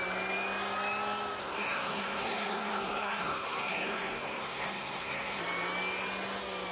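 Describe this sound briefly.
Vacuum cleaner running steadily, its TurboEraser pet-hair turbo brush tool and bare hose end sucking over a carpeted car floor mat.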